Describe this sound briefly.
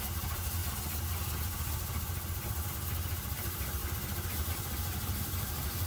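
Oil-fired Bagnall 0-4-0 saddle tank steam locomotive running along the line, heard from its open cab as a steady low rumble.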